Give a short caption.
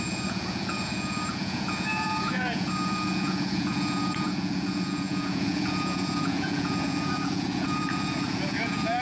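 Fire engine's diesel engine running while it backs up.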